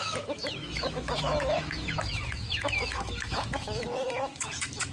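Chickens clucking and calling, many short calls overlapping, with a few sharp clicks near the end.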